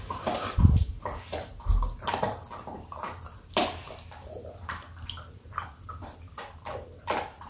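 Dogs chewing on chew sticks: irregular wet gnawing and crunching clicks, with a low thump about a second in.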